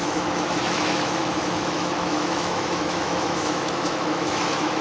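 Steady mechanical hum with several fixed tones over a wash of noise, running at an even level.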